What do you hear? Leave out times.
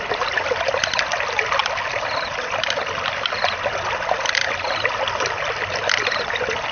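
Shallow stream water trickling steadily.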